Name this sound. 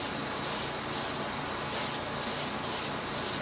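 airbrush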